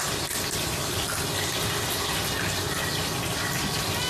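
A steady rushing hiss, like running water, with a sharp click just after the start, a few lighter ticks, and a brief high squeak near the end.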